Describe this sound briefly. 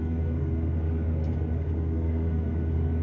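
Airliner's jet engines heard from inside the passenger cabin during the climb after takeoff.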